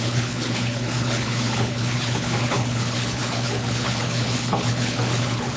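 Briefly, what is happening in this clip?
Samsung front-load washing machine running, its drum turning a load of wet dish towels, with a steady low motor hum over a noisy wash-and-drum rush.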